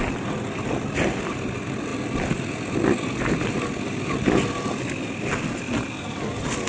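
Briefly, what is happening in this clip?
1/10-scale RC crawler trucks driving over loose gravel: a faint electric-motor and gear whine that slowly rises and falls in pitch with the throttle, under frequent crunching and clicking of tyres on stones.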